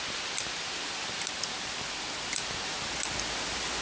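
Bonsai pruning scissors snipping thin Lonicera nitida twigs: four sharp snips about a second apart, over a steady hiss.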